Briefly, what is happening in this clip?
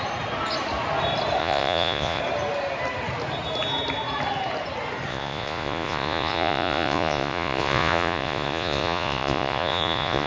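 Sports-hall ambience at a volleyball match: balls being hit and bouncing on the courts, short high squeaks scattered throughout, and a steady murmur of voices from players and spectators, echoing in the large hall.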